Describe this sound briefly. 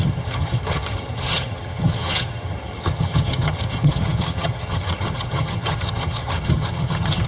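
Long stiletto nails scratching and raking through hair on a scalp close to the microphone: a quiet, continuous crackle of irregular scratchy rustles.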